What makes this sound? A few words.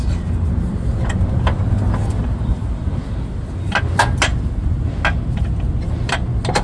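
hand tools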